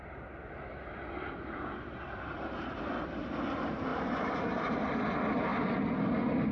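Messerschmitt Me 262 replica jet flying past, its twin engines' noise growing steadily louder as it approaches. Just before the end the sound changes suddenly to a propeller plane's engine idling.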